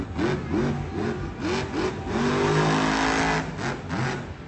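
Grave Digger monster truck's supercharged V8 revving in quick rising-and-falling throttle blips, about two or three a second, with one longer held rev in the middle, then quick blips again.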